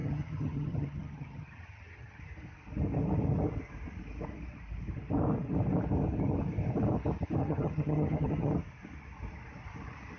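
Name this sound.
wind noise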